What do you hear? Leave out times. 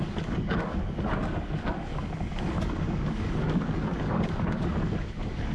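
Wind buffeting the microphone of a mountain bike's handlebar camera while the bike runs fast down a dirt forest trail, its tyres on the dirt and frame clattering with frequent short knocks and rattles over the bumps.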